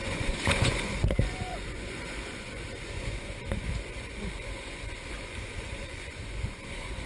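Whitewater rapids rushing and splashing steadily around an inflatable raft as it runs through them, with one sharp knock about a second in.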